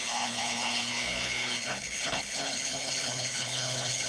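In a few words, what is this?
angle grinder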